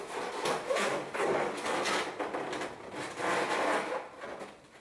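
Inflated latex balloons rubbing against one another as a balloon duplet is pushed and twisted into the gap between others in a balloon garland, in irregular swells about once a second that fade near the end.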